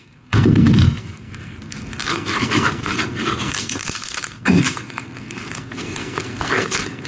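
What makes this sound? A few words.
drill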